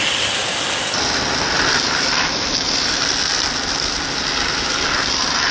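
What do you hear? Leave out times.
Pressure-washer water jet spraying onto a scooter's rear wheel and exhaust muffler, a steady hiss of water striking metal and splattering off.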